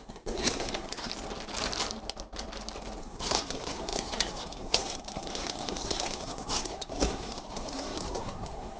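Nylon fabric flap of a foil-lined grow-tent enclosure rustling and crinkling as it is pulled open and rolled back by hand, a run of irregular crackles.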